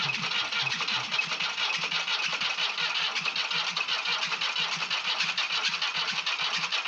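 A Paris-Rhône starter motor cranking a three-cylinder Perkins diesel, its intake flame heater lit for a cold start. The cranking runs steady with a fast low pulsing and cuts off suddenly near the end.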